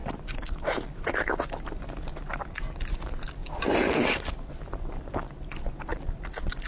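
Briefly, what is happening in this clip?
Close-miked eating: chewing with wet mouth clicks.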